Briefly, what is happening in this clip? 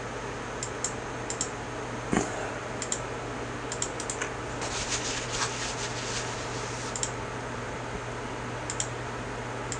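Scattered clicks of a computer mouse and keyboard.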